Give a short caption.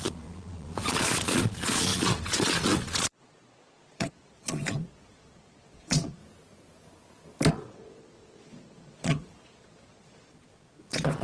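Hands squeezing and kneading slime, with a long run of dense crackling and popping. Before it is a quiet stretch of faint clicks; after it come only scattered single pops as fluffy slime is pressed.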